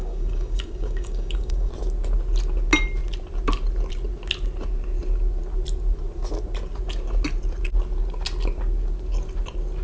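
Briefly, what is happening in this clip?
A man chewing mouthfuls of food close to the microphone, with many short wet clicks and crunches from the mouth. A steady low hum runs underneath.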